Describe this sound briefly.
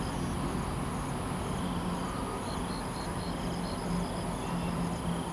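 Steady outdoor ambience of insects droning, with groups of short, repeated high chirps and a faint low hum coming and going underneath.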